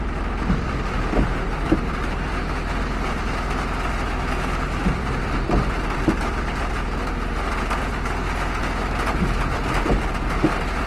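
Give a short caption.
Car driving through heavy rain: a steady wash of rain and wet-road tyre noise over a low hum, with scattered light taps.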